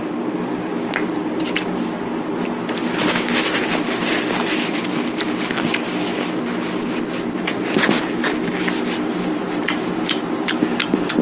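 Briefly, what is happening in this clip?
Scattered sharp clicks and crinkling over a steady low hum.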